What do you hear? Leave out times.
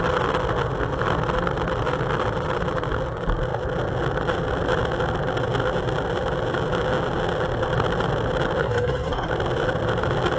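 Steady rush of wind buffeting a handlebar-mounted camera on a road bike riding at speed, mixed with the rumble of the tyres on asphalt.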